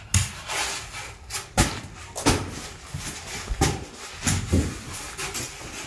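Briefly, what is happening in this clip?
Polystyrene foam boards being handled and fitted.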